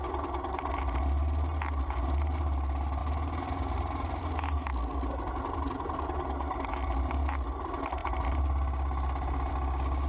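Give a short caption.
Royal Enfield Himalayan's single-cylinder engine running steadily on the move, with road and wind noise, heard from a camera mounted on the bike.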